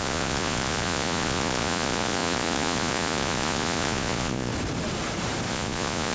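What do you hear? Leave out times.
Steady, even rush of strong storm wind over the ship's deck and the rough sea breaking below, with wind blowing across the microphone.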